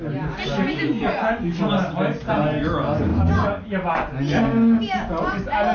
neoscenes: dinner at the cabin